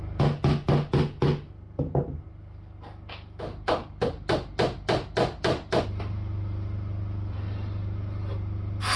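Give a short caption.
Two runs of sharp taps on wood.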